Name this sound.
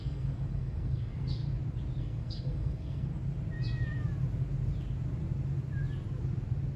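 animal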